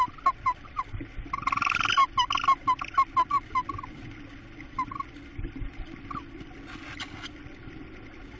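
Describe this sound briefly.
Tawny owls in a nest box at a feeding.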